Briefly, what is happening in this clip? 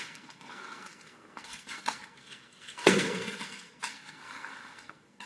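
Metal pails struck as percussion instruments.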